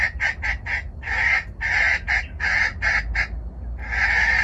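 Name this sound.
junglefowl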